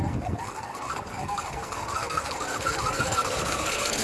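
Electric motor and gear whine of a 1/10-scale RC rock crawler driving over grass and dirt, wavering with the throttle and rising a little in pitch. It grows louder as the truck nears and cuts off abruptly near the end.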